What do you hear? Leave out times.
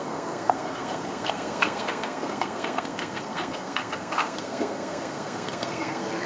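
Labrador eating dry kibble from a plastic bowl.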